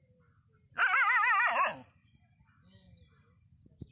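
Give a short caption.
Dog barking at a water monitor.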